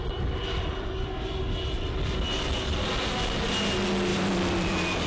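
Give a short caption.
Pilatus PC-7 turboprop trainer, its Pratt & Whitney PT6A engine and propeller droning with a steady whine and growing louder as it approaches.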